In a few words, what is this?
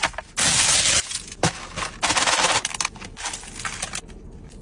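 aluminium foil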